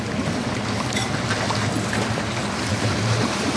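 Steady wind noise on the microphone and choppy water around a boat on open sea, with a low rumble underneath and a few faint ticks.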